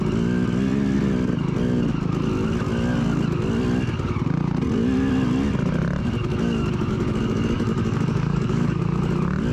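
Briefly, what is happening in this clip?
Yamaha WR450F single-cylinder four-stroke dirt bike engine under way, revs rising and falling over and over with the throttle.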